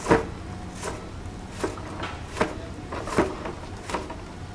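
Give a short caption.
Small electric motor spinning the rotating bristle sweeper brush of a leaf-collecting machine.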